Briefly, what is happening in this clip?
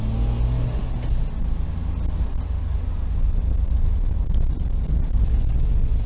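Suzuki Every kei van heard from inside the cabin: a steady low engine and road drone.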